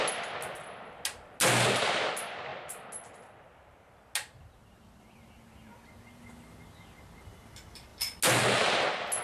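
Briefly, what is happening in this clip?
DPMS Oracle AR-15 semi-automatic rifle firing .223/5.56 reloads.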